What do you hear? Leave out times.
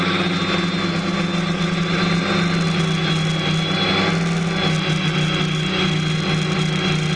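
Quadcopter drone's electric motors and propellers running in flight, a steady buzz with a constant high whine on top, heard close up from the camera mounted on the drone itself.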